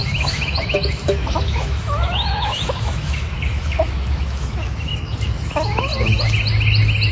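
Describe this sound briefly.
A flock of hens clucking now and then as they peck and feed, over a low steady rumble.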